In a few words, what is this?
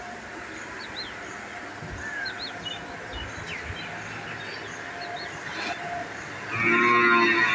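cow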